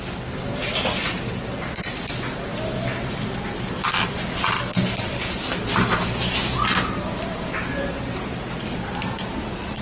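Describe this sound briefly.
Dried uda pods (grains of Selim) being snapped into pieces by hand: a few short, crisp snaps and crackles, irregularly spaced.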